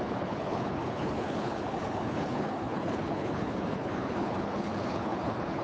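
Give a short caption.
Steady roar of traffic on an elevated expressway overhead, an even noise with no breaks.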